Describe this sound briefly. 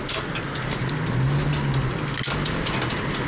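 Bicycle ride: a steady low rumble of tyres and wind, with a handful of sharp clicks and rattles scattered through.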